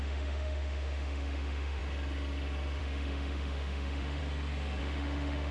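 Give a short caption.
Bobcat MT100 mini track loader's diesel engine running steadily at working speed while the loader lifts a heavy concrete slab.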